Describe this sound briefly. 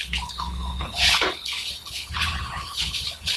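Close-up wet mouth sounds of someone eating soft medu vada by hand: repeated smacking chews, lip and finger smacks, with the plastic sheet on the plate rustling under the fingers.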